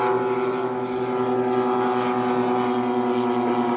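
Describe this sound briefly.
Twin engines of a giant-scale radio-controlled Grumman S-2 Tracker model running at steady power in flight, a buzzing engine hum.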